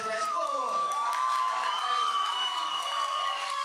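A crowd of guests cheering, with several voices holding long high-pitched shouts over one another.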